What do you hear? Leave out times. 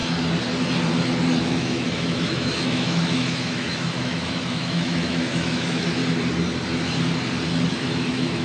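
Airbus A330's jet engines running steadily, a low droning hum with a hiss over it and no spool-up.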